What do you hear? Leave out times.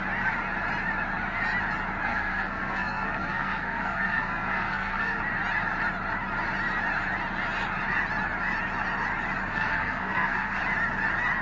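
A huge flock of snow geese honking all at once: a dense, steady chorus of overlapping calls with no single bird standing out.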